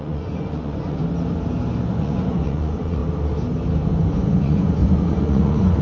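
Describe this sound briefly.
Onboard running noise of a Mercedes Intouro II coach.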